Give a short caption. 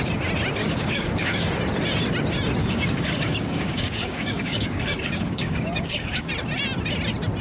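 A black skimmer colony calling: many short calls overlapping in a continuous chatter.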